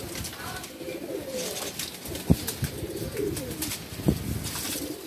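Domestic pigeons cooing, low and wavering, with two sharp knocks about two and four seconds in.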